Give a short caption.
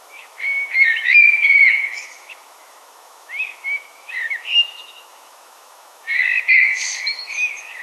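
Common blackbird singing.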